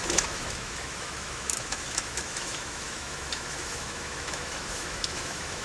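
Car driving on a rough off-road track: steady engine and tyre rumble with scattered short knocks and rattles.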